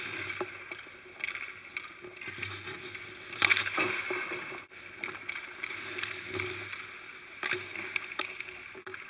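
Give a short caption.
Ice hockey skate blades scraping and carving on the ice, broken by a series of sharp cracks of a hockey stick slapping pucks as shots are taken, about half a dozen loud ones spread through.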